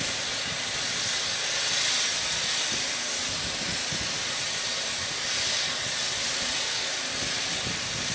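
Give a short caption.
Road-works machinery making a loud, steady mechanical din.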